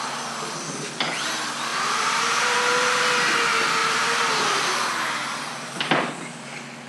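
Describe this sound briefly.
Power drill driving screws into a wooden hive box.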